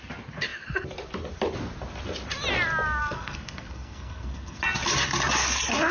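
Domestic cats meowing: one long falling meow about halfway, then a loud clatter near the end as a steel food bowl tips on a tiled floor, with a cat's yowl over it.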